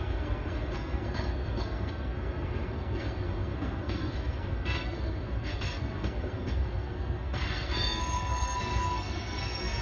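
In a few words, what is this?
freight train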